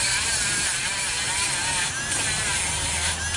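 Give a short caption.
Dremel rotary tool spinning a small sanding disc on a mandrel, sanding the rim of a turned wooden bowl: a steady small-motor whine with the hiss of abrasive on wood.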